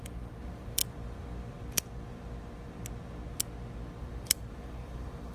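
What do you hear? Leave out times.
Fox Suru folding knife worked open and shut by hand.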